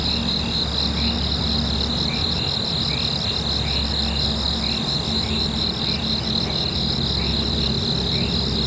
水上巷桃米里, Puli Township - In the grass
Early morning, Bird sounds, Insect sounds, In the grass, River Sound
Zoom H2n MS+XY